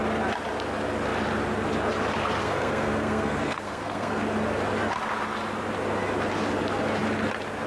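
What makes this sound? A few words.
badminton shuttlecock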